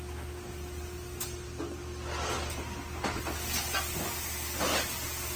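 Industrial machinery running with a steady hum, cut by several short hisses of compressed air between about one and a half and four and a half seconds in.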